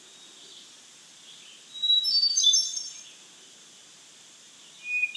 Ledge overlooking Ashokan Reservoir on the Phoenicia-East Branch Trail, Shandaken, NY, USA - Catskill sunrise birdsong and breeze
June 2014